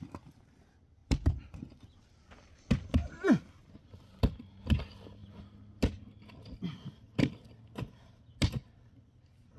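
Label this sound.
tool strikes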